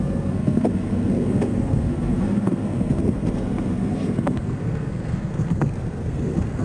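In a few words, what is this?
rumble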